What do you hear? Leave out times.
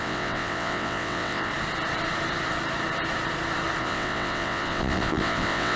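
Small motorcycle's engine running steadily at cruising speed, heard from the rider's seat.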